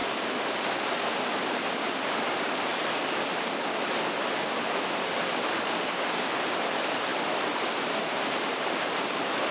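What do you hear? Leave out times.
Waterfall cascading down through a narrow rock fissure into churning pools: a steady, even rush of falling water.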